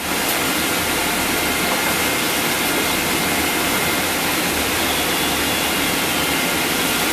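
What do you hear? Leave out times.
Steady fan noise of moving air.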